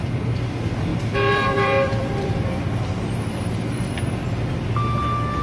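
A distant train horn sounds one multi-note chord for about a second and a half, starting about a second in, over a steady low rumble. Near the end, fainter single steady tones follow.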